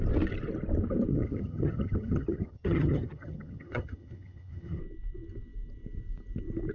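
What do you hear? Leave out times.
River water sloshing and gurgling close around the camera, muffled and low, with many small knocks and clicks.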